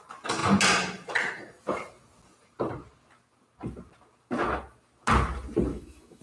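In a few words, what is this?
knocks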